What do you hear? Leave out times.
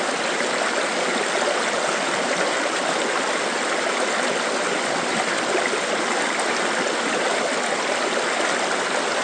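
A small forest river flowing steadily over rocks: a continuous rushing and babbling of water, even in level.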